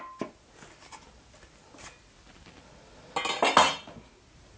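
A couple of light knocks, then, about three and a half seconds in, a short metallic clatter with a little ringing as a steel tri-square is set down on wooden floorboards.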